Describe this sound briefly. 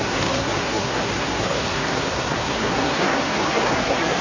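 Dawson Falls, a broad curtain waterfall on the Murtle River, giving a steady, dense rush of falling water.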